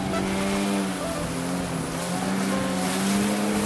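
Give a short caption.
Outboard motor of a wooden longboat running under way, its pitch dipping and rising a couple of times as the revs change and holding steady in between, over the rush of river rapids.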